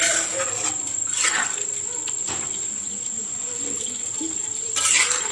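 A spoon stirring thick chicken and potato curry in a steel kadai, a few short wet scraping strokes, over a steady high-pitched insect trill.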